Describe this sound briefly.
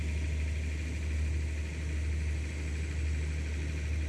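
Diesel train idling at a standstill: a steady low engine hum with a thin, high, steady whine above it.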